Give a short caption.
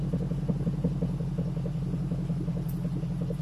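Jeep 4.7 H.O. V8 idling through a Borla exhaust, heard close to the tailpipe: a steady low rumble that eases slowly down as the revs settle.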